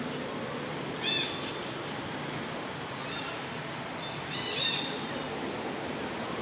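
Baby macaque crying in short, high calls that rise and fall in pitch, loudest in a cluster about one and a half seconds in and again about four and a half seconds in.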